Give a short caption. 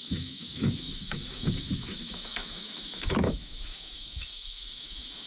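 Steady high chirring of insects.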